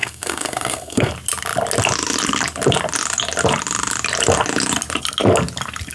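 A person drinking tea from a glass mug, swallowing in gulps about once a second, close to the microphone.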